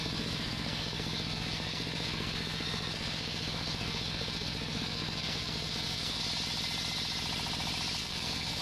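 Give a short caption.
Table-mounted circular saw running steadily while its blade rips lengthwise through a sengon log.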